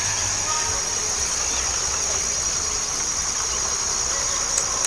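Steady, high-pitched chorus of insects trilling.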